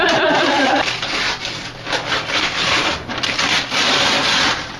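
Wrapping paper being torn from a large gift box by hand: a run of uneven rips and crackling rustles.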